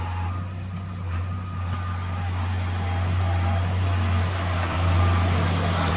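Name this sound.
tractor engine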